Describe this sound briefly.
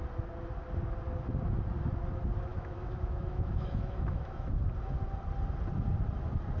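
Wind buffeting the microphone while riding a bicycle, a steady heavy rumble. Underneath it, a faint whine slowly rises in pitch.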